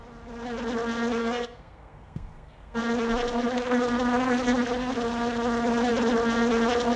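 A housefly buzzing as a steady drone. It is heard briefly at first, then again for about five seconds before it cuts off near the end.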